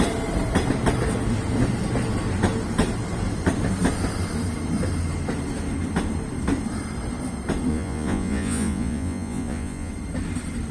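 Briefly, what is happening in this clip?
Electric commuter train passing close by: a steady rumble of wheels on rail with rapid clicks over the rail joints, and a motor whine that falls slowly in pitch.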